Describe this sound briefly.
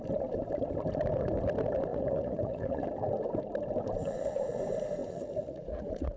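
Scuba breathing heard underwater.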